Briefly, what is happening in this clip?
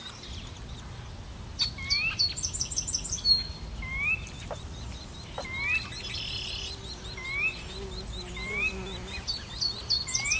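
Marsh bird chorus: several birds singing and calling over one another.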